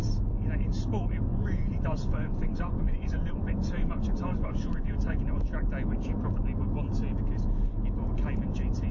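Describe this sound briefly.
Steady low drone of the Porsche 718 Cayman GT4's mid-mounted, naturally aspirated flat-six and road noise heard inside the cabin while cruising, under continuous talking.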